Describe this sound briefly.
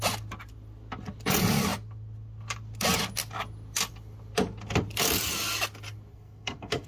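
Cordless impact driver running in about five short bursts, backing out the bolts that hold the plastic air intake housing, with small clicks and knocks of the socket and parts between the bursts.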